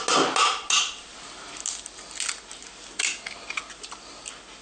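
Egg shell knocked against the rim of a stainless steel Thermomix mixing bowl: four quick sharp taps with a short metallic ring in the first second. A few softer clicks follow as the shell is broken open over the bowl.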